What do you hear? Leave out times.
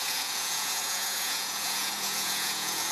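Electric angle grinder with a sanding disc running continuously while sanding and shaping a wooden slingshot fork; its high whine wavers as the disc bears on the wood.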